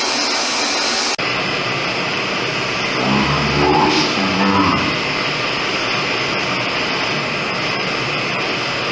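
Steady hiss of a camera recording. Briefly in the middle comes a man's voice, slowed down, low and drawn out: the replayed question "are you next to me?"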